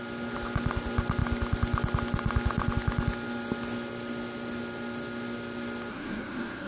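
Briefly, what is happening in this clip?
Steady electrical hum, with three spells of rapid rattling and swishing as a plastic gold pan holding water and black sand concentrate is shaken by hand.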